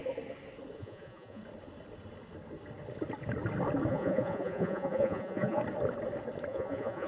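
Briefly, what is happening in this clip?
Scuba diver breathing through a regulator underwater.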